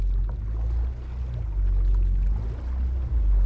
Curonian lagoon. Historical wooden boat strugling with wind. Recorded with tiny Instamic recorder.